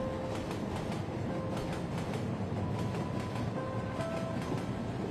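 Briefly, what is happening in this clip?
Mumbai suburban local train running: the steady rumble and rattle of the moving carriage, with faint clicks from the wheels over the track.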